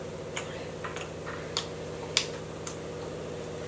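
A person chewing food, with light clicks about every half second over a steady low hum.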